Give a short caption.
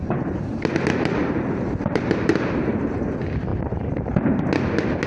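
Aerial fireworks display: a continuous rumble of shell bursts.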